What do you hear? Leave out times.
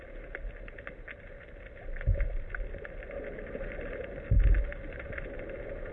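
Muffled underwater ambience heard through a sealed camera housing.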